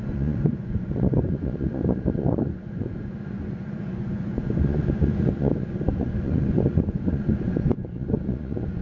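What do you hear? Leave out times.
Wind buffeting the microphone over a steady distant drone from the Seastreak Commodore, a high-speed catamaran ferry, running past at speed.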